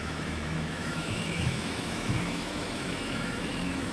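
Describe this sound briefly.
Electric dog grooming clipper running steadily, a constant motor hum.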